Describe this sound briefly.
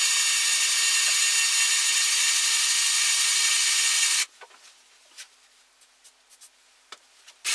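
Cordless drill boring through a metal tree-climbing spike clamped in a vise.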